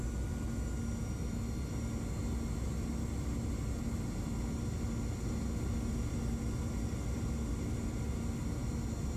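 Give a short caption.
A Boeing 717's rear-mounted Rolls-Royce BR715 turbofans heard from inside the cabin on approach.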